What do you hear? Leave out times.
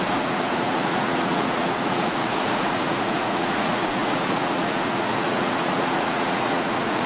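Snowmelt-swollen mountain river in muddy flood, rushing steadily over rocks and rapids.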